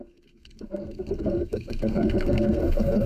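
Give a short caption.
Muffled underwater water-rush heard through a diving camera's housing.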